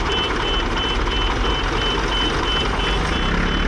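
A vehicle reversing alarm beeps about twice a second over the steady low running of heavy diesel engines: the SKOT eight-wheeler and the backhoe towing it out of the pit.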